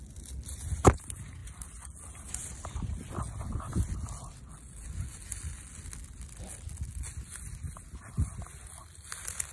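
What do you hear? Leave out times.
Hands digging in loose soil and pulling up a winter radish: crackly rustling of its stiff leaves, which sound almost like plastic, with scraping of dirt and irregular low thumps.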